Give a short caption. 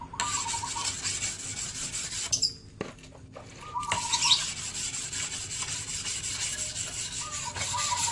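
Hand-held whetstone rubbed rapidly back and forth along the steel blade of an egrek, an oil palm harvesting sickle.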